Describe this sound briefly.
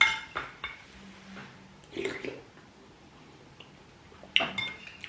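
Metal cutlery clinking and scraping against ceramic bowls and plates as someone eats, in three short clusters of clinks with a brief ring.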